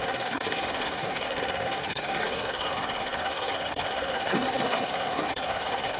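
Film projector running: a steady mechanical whir with a constant pitched hum, and a couple of short clicks about two-thirds of the way through.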